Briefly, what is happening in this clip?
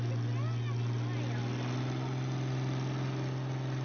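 Farmall tractor engine running at full throttle under load as it drags a weight-transfer sled, a loud steady drone whose pitch slowly climbs.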